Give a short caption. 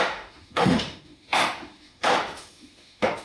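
Repeated heavy knocks on the big-screen TV's cheap wooden cabinet panels as it is broken apart.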